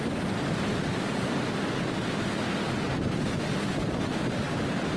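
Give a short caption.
River water pouring over a low weir and churning in the white water below it: a steady, even rush.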